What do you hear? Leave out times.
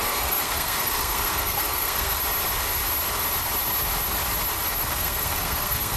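Kart's KingTech small turbojet engine at full throttle.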